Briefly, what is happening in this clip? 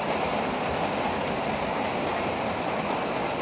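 HO-scale model trains running on the layout.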